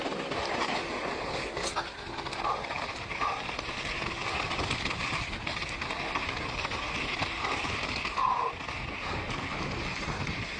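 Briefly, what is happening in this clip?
Mountain bike rolling fast over a loose rocky scree trail: tyres crunching over stones and the bike rattling steadily with frequent small knocks, under a low rumble of wind on the microphone.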